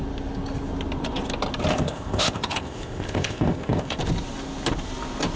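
Scattered small hailstones, about nickel size, striking the stopped vehicle as sharp irregular taps over a low steady hum.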